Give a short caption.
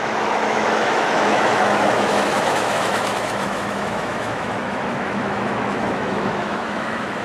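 Busy street traffic: cars and trucks running and passing.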